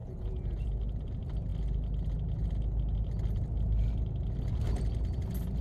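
Heavy truck driving at a steady speed, heard from inside the cab: a steady low engine and road rumble.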